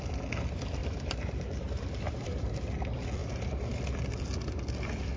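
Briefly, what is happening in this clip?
Steady low hum of a small boat engine running, with faint scattered ticks and drips as a nylon gill net is hauled in over the side of a wooden boat by hand.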